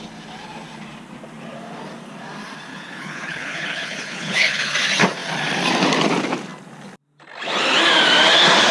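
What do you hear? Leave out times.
Arrma Talion 6S electric RC truggy driving over muddy grass, its brushless motor whining as the throttle rises and falls.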